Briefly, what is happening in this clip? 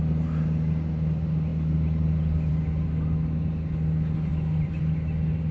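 An engine running steadily with a low, even hum.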